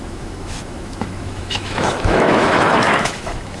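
A soft-sided cooler packed with ice and water being lifted off its side and set upright on concrete: a rustling, shifting noise lasting about a second, starting about two seconds in.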